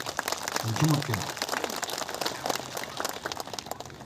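Audience applauding, a dense patter of many hands clapping that gradually dies down toward the end.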